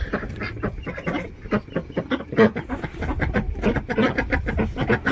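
Chickens clucking, a run of many short calls.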